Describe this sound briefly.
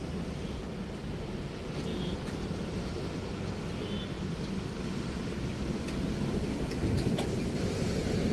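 A coupled pair of high-floor trams rolling past on the track, growing steadily louder as they come close, with a rising hiss and, later, a few sharp clicks of the wheels over the rails.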